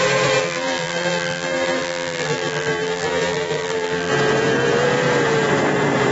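Motors and propellers of a 7-inch FPV quadcopter whining steadily in flight, heard through the onboard camera's microphone, the pitch drifting gently up and down with throttle. Hiss rises near the end.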